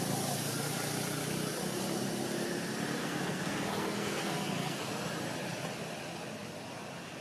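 A motor engine running and slowly fading away, over steady outdoor background noise.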